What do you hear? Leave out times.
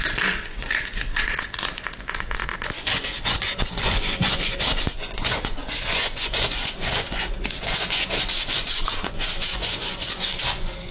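A kitchen knife scraping the scales off a snakehead fish.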